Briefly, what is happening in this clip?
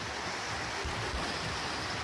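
The River Cher in flood, fast water rushing and churning past the stone footing of a bridge-side building in a steady rushing noise.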